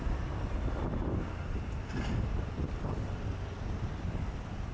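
Steady low rumble of road traffic and engines, heard while riding through busy city traffic.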